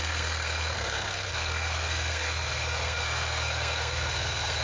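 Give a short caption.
Ridgid reciprocating saw (Sawzall) running at full speed, its blade cutting through cast iron sewer pipe.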